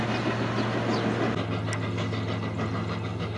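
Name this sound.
steam locomotive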